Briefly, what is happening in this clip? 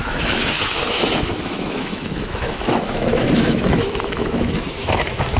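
Wind buffeting an action camera's microphone while a mountain bike rolls over a rocky, gravelly trail, with frequent knocks and rattles as the tyres hit stones.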